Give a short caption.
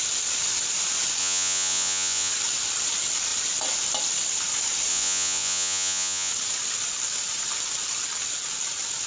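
Oil sizzling in an aluminium kadai as a tempering of mustard seeds, chana dal, cumin and coriander leaves fries, a steady hiss that slowly dies down.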